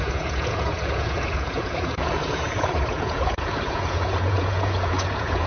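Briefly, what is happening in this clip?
Shallow stream running over rocks, a steady rush and trickle of water.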